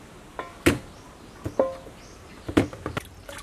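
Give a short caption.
A few short knocks as cow tail pieces are handled in an aluminium pot.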